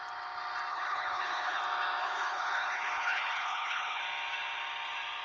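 HO scale model train running past at speed: the whir of its motor and wheels on the track, mixed with the steady engine sound from the locomotive's sound decoder. It swells about one and a half seconds in as the train passes close, then eases slightly.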